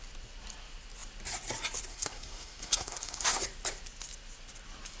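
Trading cards and their plastic holders being handled and set down: a string of short rustles and scrapes, mostly between about a second and a half and four seconds in, over a low steady hum.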